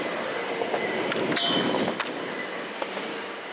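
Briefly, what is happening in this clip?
Skateboard wheels rolling on concrete.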